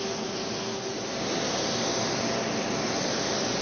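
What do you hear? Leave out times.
Sagola 4600 Xtreme spray gun hissing steadily as it lays a coat of clear.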